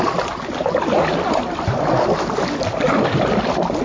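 Fast irrigation-ditch water rushing and splashing around a kayak as it runs through a stretch of white water, with irregular splashes.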